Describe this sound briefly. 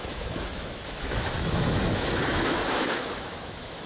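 Skis sliding and scraping over snow while wind rushes over the microphone.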